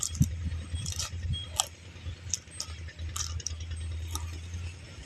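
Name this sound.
chewing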